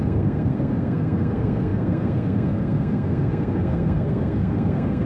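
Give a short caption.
Motorcycle running steadily on the move, a continuous low rumble of engine and riding noise.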